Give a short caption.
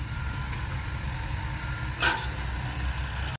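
Low, steady rumble of the heavy diesel engines of six-wheel dump trucks and an excavator working, with a few faint clicks.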